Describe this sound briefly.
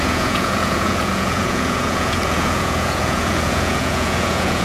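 Street sweeper truck running steadily close by, its engine humming low under the even scrubbing of its rotating brooms on the pavement.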